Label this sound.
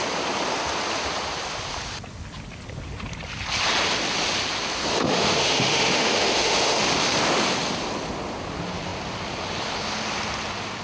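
waves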